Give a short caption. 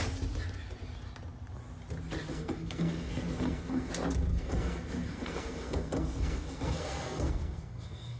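Irregular knocks, thumps and rubbing of a person crawling through moulded plastic play-land tubes, body and camera bumping the plastic walls.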